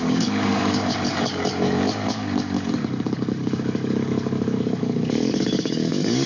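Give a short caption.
Suzuki LT500R Quadzilla's 500 cc single-cylinder two-stroke engine, fitted with an FMF Fatty pipe and Powercore silencer, revving hard under load as the quad slides sideways, with the tyres spraying gravel.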